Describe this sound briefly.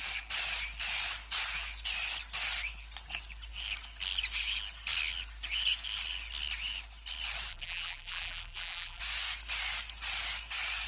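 Swiftlet colony twittering.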